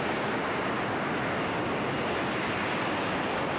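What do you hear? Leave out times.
Harrier GR7 jump jet hovering.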